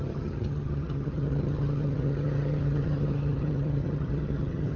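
Motor scooter engine pulling away, growing louder about one and a half seconds in and then running steadily.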